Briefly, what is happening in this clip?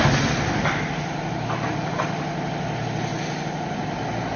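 A CNC welded wire mesh machine for 2–4 mm wire running.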